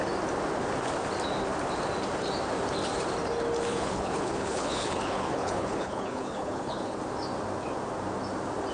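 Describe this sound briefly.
Outdoor forest ambience.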